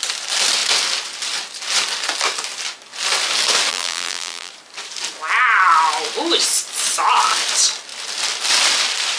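A thin plastic bag crinkling and rustling in repeated bursts as a large stuffed toy is pulled out of it. A brief high vocal sound falls in pitch about five and a half seconds in.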